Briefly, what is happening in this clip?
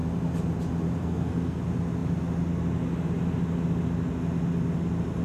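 Cabin noise inside a Bombardier Q400 turboprop airliner climbing after takeoff: the steady drone of its Pratt & Whitney PW150A turboprop engines and propellers, with a steady low hum running through it.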